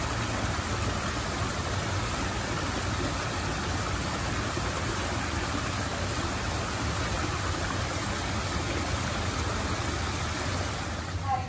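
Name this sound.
stream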